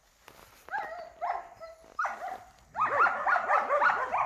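Dog barking and yelping: a few separate high calls about half a second in, then a fast, dense run of overlapping calls from about two and a half seconds in.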